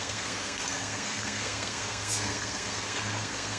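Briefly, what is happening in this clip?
Thick chicken curry gravy simmering in a pan on a gas burner, bubbling with a few faint pops over a steady hiss and low hum.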